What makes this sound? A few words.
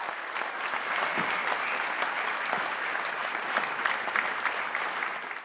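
audience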